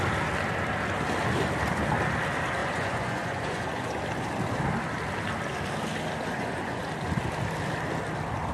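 Small waves washing steadily against the rocks at the foot of a seawall, with wind rumbling on the microphone.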